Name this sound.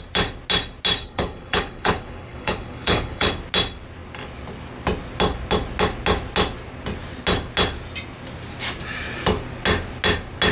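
hammer and anvil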